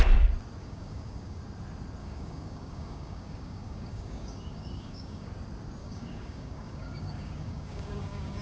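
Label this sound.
thunder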